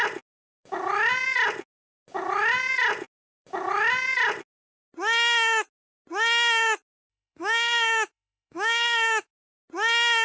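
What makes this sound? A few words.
cat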